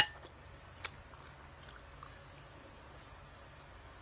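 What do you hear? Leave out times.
Close-up eating sounds of siomai and rice eaten by hand: soft chewing and small mouth and finger clicks.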